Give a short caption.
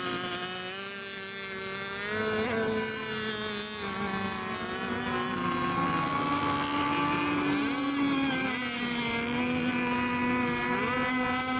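Radio-controlled racing boats running at speed, a steady high-pitched engine note whose pitch wavers up and down as they run the course, with more than one boat heard at once.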